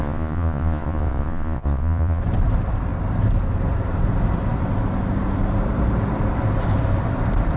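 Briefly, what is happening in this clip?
A car driving along a country road: steady engine and tyre road noise, dominated by low rumble.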